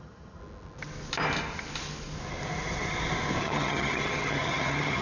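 A coin clicks sharply against a tabletop just over a second in, followed by a hissing, faintly ringing rattle that slowly grows louder.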